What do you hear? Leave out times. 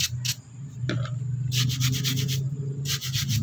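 Stiff plastic-bristled brush scrubbing a wet, soapy rough stone held in the hand, in bursts of quick strokes with short pauses between them.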